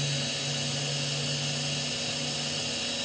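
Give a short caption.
Handheld hair dryer running steadily, blowing hot air with a constant high motor whine over the rush of air.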